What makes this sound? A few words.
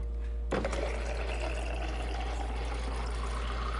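water dispenser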